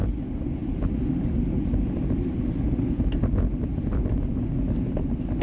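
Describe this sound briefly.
Wind rumbling on a GoPro Hero Session's microphone as it rides on a road bike in a racing bunch, mixed with the hiss of tyres on asphalt and many small clicks and rattles.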